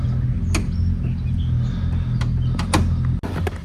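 Plastic oil funnel being worked into the engine's oil filler neck, knocking against the plastic engine cover in a few short sharp clacks over a steady low hum.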